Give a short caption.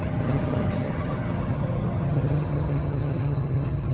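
Bristol RELL6L bus's Leyland 0.680 straight-six diesel heard from inside the saloon, dropping from a loud pull to a lower run as the driver eases off.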